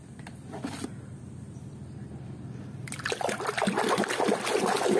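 A hand splashing and sloshing water in a plastic basin while washing a muddy toy. The washing is quiet at first, with a couple of faint knocks, then turns to busy, steady splashing about three seconds in.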